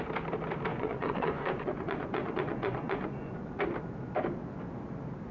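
Manual office typewriter being typed on quickly: keys clacking in irregular fast runs, then two heavier strokes about three and a half seconds in before the typing stops.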